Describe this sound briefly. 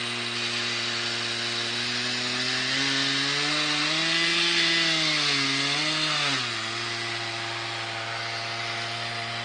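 Chainsaw on an Alaskan chainsaw mill ripping lengthwise through a monkey puzzle log. It runs hard throughout, its pitch sagging and recovering several times as the long cut loads the chain.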